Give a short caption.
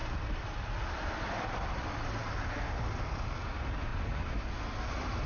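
Ride on an electric dirt bike: wind buffeting the microphone and tyre rumble throughout, with no engine note.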